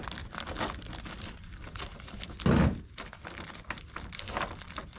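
Clear plastic hardware bag crinkling as it is torn open and handled, with one louder bump about halfway through.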